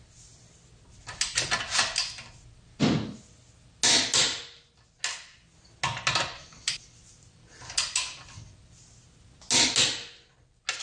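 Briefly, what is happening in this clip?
Tekton click-type torque wrench tightening wheel lug nuts, set to 129 foot-pounds: short runs of ratchet clicking, with the sharp click of the wrench breaking over at set torque.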